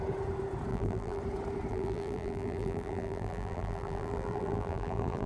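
Wind buffeting the microphone of a moving bicycle, a low uneven rumble, with a steady hum held at one pitch.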